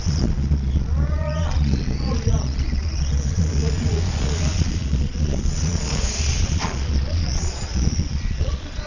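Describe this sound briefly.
1/8-scale nitro on-road RC cars racing, their small glow engines whining high and rising and falling in pitch as they accelerate and brake around the track, over a steady low rumble.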